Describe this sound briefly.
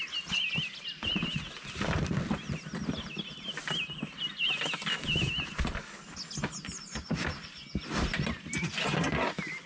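Stiffening floor panels of an inflatable boat being worked loose and pulled out: scattered knocks and clatter.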